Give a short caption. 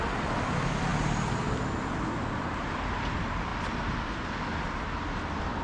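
Steady street noise of road traffic, with the low hum of passing car engines.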